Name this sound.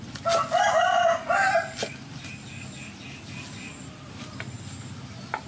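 rooster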